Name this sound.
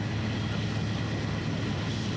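freight train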